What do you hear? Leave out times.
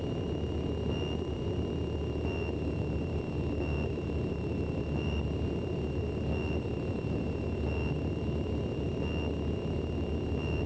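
Steady drone of a light aircraft's engine and propeller heard inside the cockpit.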